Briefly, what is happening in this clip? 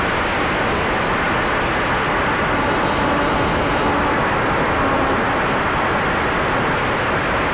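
Radio-controlled Cessna 188 scale model in flight, heard from its onboard camera.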